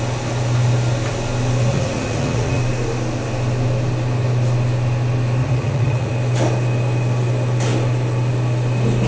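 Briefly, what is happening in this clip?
Cargo elevator car in operation: a steady low hum with a few sharp clicks.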